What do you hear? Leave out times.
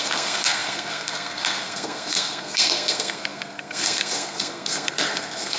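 A square sheet of paper being folded and creased by hand on a wooden tabletop: rustling and crinkling as the corners are folded in to the centre and fingers press and run along the folds, with many small clicks and taps and a few louder rustles.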